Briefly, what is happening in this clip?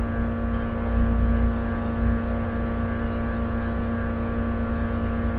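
Steady electrical hum, a buzzy stack of even tones.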